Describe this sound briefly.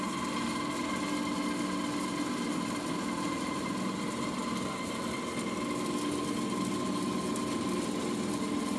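Pellet mill running steadily under load, extruding tofu cat litter pellets: a constant loud machine drone with a steady whine over it.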